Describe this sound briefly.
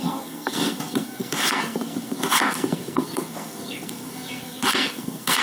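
Kitchen knife cutting a raw potato into cubes on a wooden cutting board, the blade knocking sharply against the board in irregular strokes.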